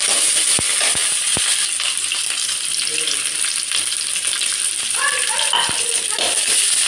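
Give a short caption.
Sliced onions and green chillies frying in hot oil in a metal wok, sizzling steadily.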